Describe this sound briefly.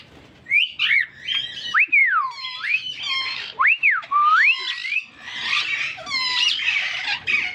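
Aviary parakeets, plum-headed parakeets among them, calling: a steady run of short, sharp squawks and chirps.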